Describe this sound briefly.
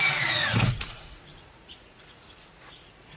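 Handheld power tool run in short bursts at the sheet-metal wall.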